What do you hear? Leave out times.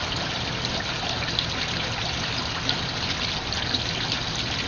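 Water spilling steadily over the lined edge of a garden pond into a lower pool, a constant unbroken splashing.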